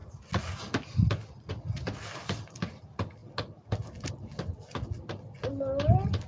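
Irregular soft taps of a football being kept up off a man's foot and knee in keepy-uppy. About five and a half seconds in, a toddler gives a brief high vocal sound.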